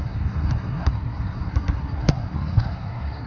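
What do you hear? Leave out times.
Volleyball being hit during play on grass: several sharp smacks.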